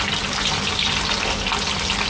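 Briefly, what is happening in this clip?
Oil crackling and sizzling around bread-crumbed samosas deep-frying.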